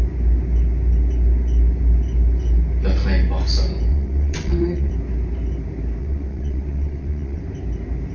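A steady low rumble runs underneath throughout. A man's voice says a short phrase about three seconds in.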